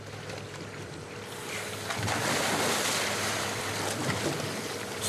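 Splash into the sea about two seconds in as a bait crate goes over the side of a dive boat, followed by churning, rushing water. A steady hum from the boat runs underneath.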